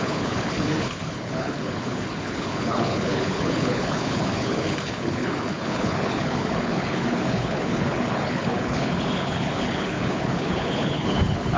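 Many people talking at once in a room, indistinct and overlapping, over a steady background noise.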